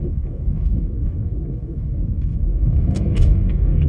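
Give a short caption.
Car driving slowly, a steady low rumble of engine and tyres heard from inside the cabin.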